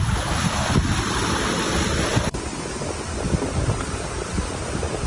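Water rushing through a concrete dam sluice in a steady spill. About two seconds in it cuts off suddenly to wind buffeting the microphone.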